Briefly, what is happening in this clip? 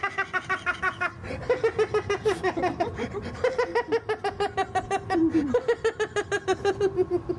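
A person laughing hard and at length.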